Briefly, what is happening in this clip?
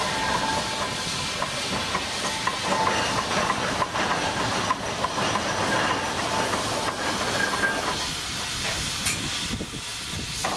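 Ruston Proctor steam excavator working its shovel into a gravel pile, its steam engine giving a continuous hiss.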